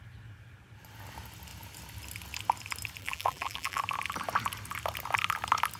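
Liquid being poured, with irregular splashing and gurgling that starts about half a second in, is busiest in the second half, and stops just before the end.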